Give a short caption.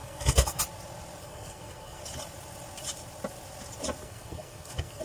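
Wooden spatula stirring and tossing bean sprouts, cabbage and carrot in a metal pan.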